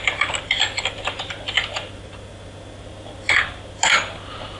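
Typing on a computer keyboard: a quick run of keystrokes for about two seconds, then two louder single key presses about three and a half and four seconds in.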